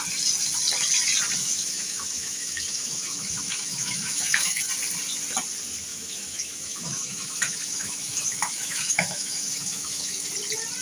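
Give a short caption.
Marinated fish pieces shallow-frying in hot oil in a frying pan, a steady sizzle with small crackles.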